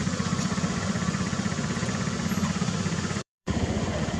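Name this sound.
engine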